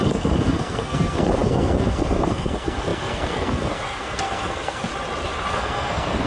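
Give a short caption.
Kubota tractor's diesel engine running while plowing.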